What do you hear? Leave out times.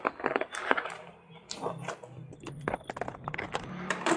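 A parcel being opened by hand: a rapid run of crackles, rustles and small clicks of packaging, over a faint low steady hum.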